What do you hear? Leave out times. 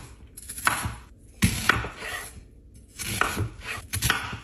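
Chef's knife dicing an onion on a bamboo cutting board: irregular sharp knocks of the blade striking the wood, in runs with short pauses.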